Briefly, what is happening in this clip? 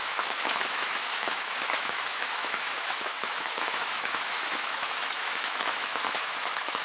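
Rain falling steadily: a dense hiss dotted with many sharp hits of single drops.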